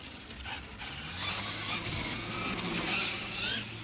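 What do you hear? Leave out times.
Losi LMT Gravedigger RC monster truck's brushless electric motor and drivetrain whining, rising and falling in pitch as the truck speeds up and slows again and again on concrete.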